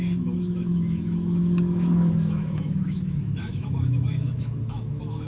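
RV onboard generator running with a steady low hum whose pitch dips briefly about three and a half seconds in. A couple of faint clicks come from the monitor-panel buttons being pressed.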